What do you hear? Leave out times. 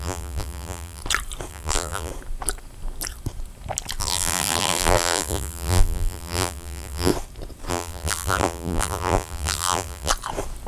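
Crisp crunching of a fresh apple being bitten and chewed, with many short crunchy clicks.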